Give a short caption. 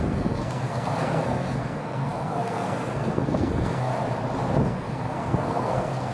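Longboard wheels rolling on a smooth concrete floor, a steady rumble with wind noise on the microphone.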